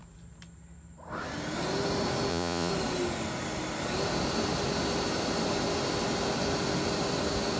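An electric blower motor switches on about a second in and runs steadily with a whine, its pitch sagging briefly midway and then recovering.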